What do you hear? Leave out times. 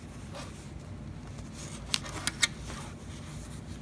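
Metal straight pins clinking and jangling as they are handled while pinning binding onto flannel.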